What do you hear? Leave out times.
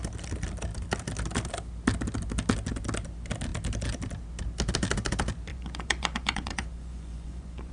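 Typing on a Corsair K83 wireless keyboard's low-profile scissor-switch keys: a quiet, fast run of light key clicks with a few short gaps. It is the standard sound of a scissor mechanism.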